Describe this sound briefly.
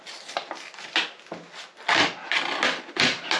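Product packaging being opened and handled.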